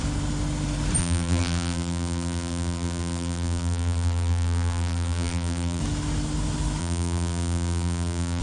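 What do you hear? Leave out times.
ADL Enviro350H bus engine heard from inside the saloon, working hard under load.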